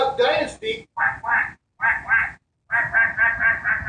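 Imitation duck quacking: after a short voice-like burst, two pairs of quacks, then a quick run of about five quacks near the end.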